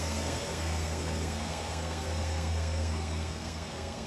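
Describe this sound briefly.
Diesel engines of a KiRoShi 47 railcar pair (rebuilt KiHa 47 diesel railcars) running as the train departs and pulls away. A low, steady rumble fades as the train recedes.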